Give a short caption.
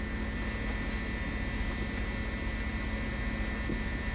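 Steady electrical hum with a faint high whine, no speech.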